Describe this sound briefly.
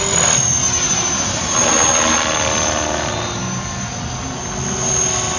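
Align T-Rex 500 EP electric RC helicopter flying 3D aerobatics: a steady high whine from its brushless motor and gears, with the rotor blades whooshing and swelling louder and softer as it swoops and turns.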